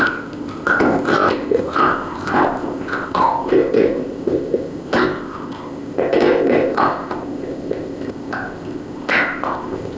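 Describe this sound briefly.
Close-miked crunching of hard, brittle white sticks being bitten and chewed.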